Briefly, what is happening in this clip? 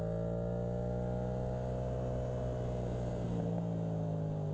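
Motorcycle engine pulling up a mountain road, its pitch rising and falling with the throttle.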